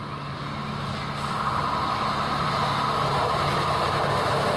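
Yellow self-propelled track maintenance machine running along the rails toward the listener: a steady low diesel engine hum with the noise of wheels on track, growing steadily louder as it approaches.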